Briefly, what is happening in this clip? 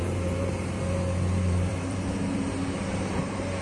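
Komatsu PC200 hydraulic excavator's diesel engine running steadily under working load as the machine digs and moves mud, a continuous low drone.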